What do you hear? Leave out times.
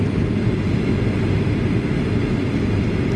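Steady cabin noise inside a Boeing 737-800 on final approach: the rush of airflow and the hum of its CFM56 engines, with faint steady high whines above.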